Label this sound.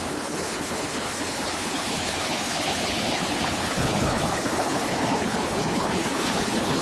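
noise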